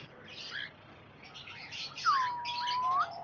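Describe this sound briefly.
Cockatiels calling.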